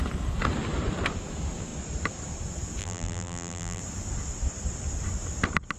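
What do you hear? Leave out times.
Steady high-pitched chorus of insects in summer woodland.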